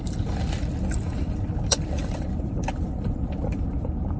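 Steady low hum inside a parked car, with one sharp click about two seconds in.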